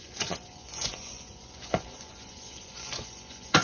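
Wooden spoon stirring caramel-coated popcorn in an enamel roasting pan, with a few sharp knocks of the spoon against the pan; the loudest comes near the end.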